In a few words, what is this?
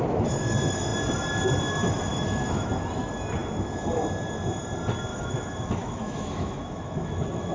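tram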